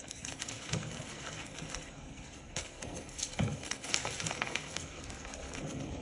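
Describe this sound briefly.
Hands squeezing and crushing pressed blocks of dyed gym chalk: a faint, irregular crunching and crumbling, full of small crisp crackles, with loose powder pattering down.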